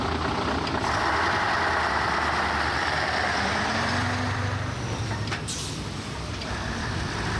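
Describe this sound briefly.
Road vehicle engines running and passing at a level crossing, a steady rumble with hiss.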